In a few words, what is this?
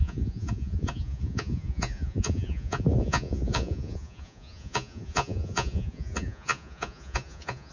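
knocking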